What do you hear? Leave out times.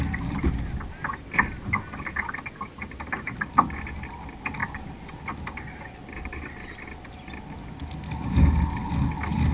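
Water lapping and splashing against the hull of a small radio-controlled sailing yacht, heard from a camera on its deck, in an irregular run of small slaps and clicks.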